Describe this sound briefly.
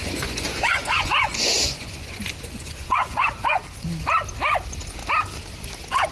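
A dog barking in short, high yips.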